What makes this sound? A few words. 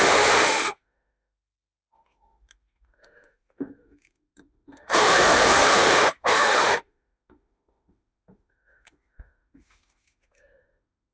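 impact wrench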